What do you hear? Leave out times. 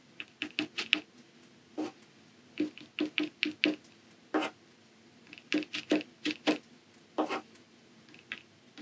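The back end of a paintbrush handle tapping dots of liquid acrylic paint onto gessoed watercolor paper.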